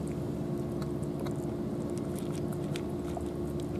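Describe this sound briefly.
Cats crunching dry kibble from trays: scattered, irregular crisp crunches. A steady low hum sits underneath throughout.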